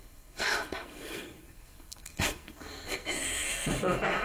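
A woman takes a breath, and a small click sounds about halfway through. Then she breaks into breathy laughter, which grows more voiced near the end.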